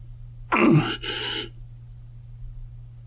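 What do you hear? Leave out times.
A man's close voiced sighs.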